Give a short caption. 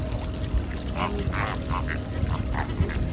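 A flock of greater flamingos calling.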